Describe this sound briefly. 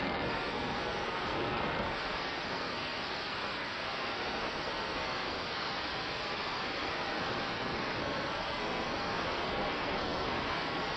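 Steady rush of airflow buffeting the microphone of a camera riding on a large-scale model aircraft in flight, with a faint steady tone underneath.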